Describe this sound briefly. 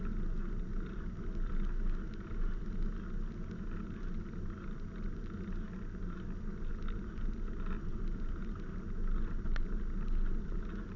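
Steady rumble and hum of a vehicle being ridden along a wet paved footpath.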